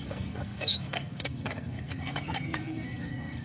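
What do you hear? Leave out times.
Golden Sebright and Black Rosecomb bantam chickens clucking softly and scratching about in a wire cage.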